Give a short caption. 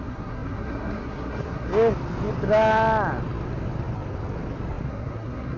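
Steady low engine and road noise of a motorcycle riding through town traffic.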